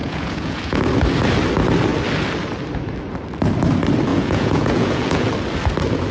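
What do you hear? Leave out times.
Fireworks display: aerial shells bursting in a long series of sharp bangs, each trailing off in a rumble, with clusters of quick cracks.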